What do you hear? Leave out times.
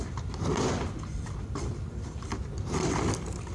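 Homemade monkey fist striking a cardboard box again and again, with cardboard crumpling and scraping.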